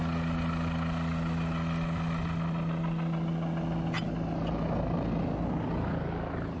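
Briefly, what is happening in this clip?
Helicopter hovering overhead, heard from a line hanging beneath it.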